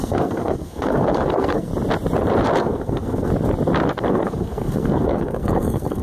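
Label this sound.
wind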